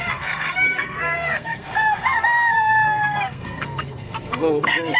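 Gamecock roosters crowing, several calls overlapping at first, then one long held crow about two seconds in, followed by more crows.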